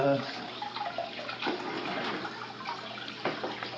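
Steady running and splashing water from an aquarium filter, with a short burst of voice at the very start.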